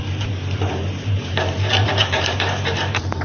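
Steel spoon stirring a cornflour-and-milk slurry in a glass bowl, with irregular light scrapes and clinks, over a steady low hum.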